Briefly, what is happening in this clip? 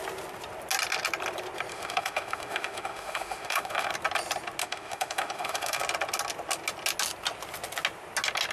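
Irregular small metallic clicks and taps as screws are worked out of a pool heater's sheet-metal cover with a 5/16 driver.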